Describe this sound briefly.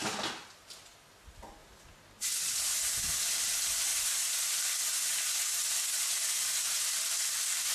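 Steak mince dropped into hot oil in a frying pan.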